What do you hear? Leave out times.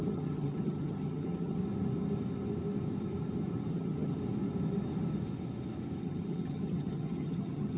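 Steady rumble of a Boeing 737's jet engines heard inside the cabin as the aircraft taxis.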